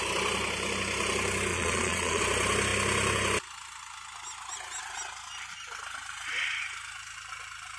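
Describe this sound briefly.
Sonalika RX 47 4WD tractor's diesel engine running under load as it pulls a five-tine cultivator through the soil.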